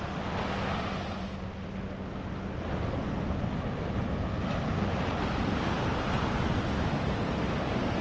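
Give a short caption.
Pacific Ocean surf breaking and washing up a sandy beach in a continuous roar.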